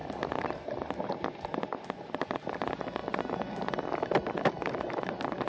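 Dense, rapid clatter of knocks and rattles from an action camera jolting on a cyclocross bike as it is run up a dirt climb, with wind rumbling on the microphone.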